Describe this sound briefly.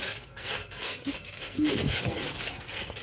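Two people wrestling on a trampoline mat: irregular scuffs, rustles and bounces.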